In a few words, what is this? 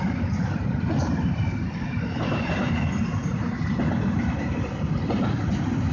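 freight train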